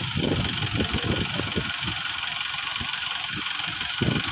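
Mahindra Arjun tractor's diesel engine running at idle, a steady low chugging.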